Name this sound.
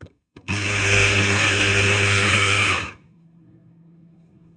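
hand blender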